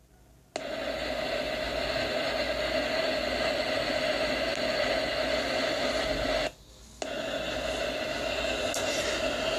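Steady static hiss with a hum running through it. It cuts in suddenly about a second in, drops out for half a second near seven seconds, then comes back.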